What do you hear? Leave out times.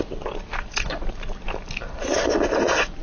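Close-miked eating: chewing and slurping wide Chinese glass noodles, with many small wet mouth clicks.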